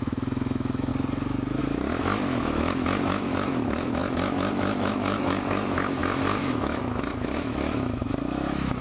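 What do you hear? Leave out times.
Yamaha Raptor 700 quad's single-cylinder four-stroke engine revving hard while the quad spins a donut on loose dirt, its tyres scrabbling and throwing dirt.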